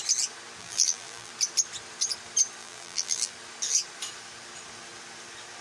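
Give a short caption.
Caged lovebirds calling.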